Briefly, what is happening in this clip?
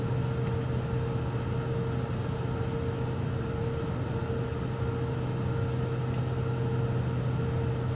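Steady drone of a turboprop airliner's engine and propeller heard from inside the cabin: a constant low hum with a steady higher tone over a rushing hiss of airflow.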